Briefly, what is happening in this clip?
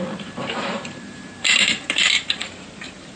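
Small hard candy balls dropped into the clear plastic globe of a candy ball dispenser, clicking and rattling against the plastic and each other in three bursts.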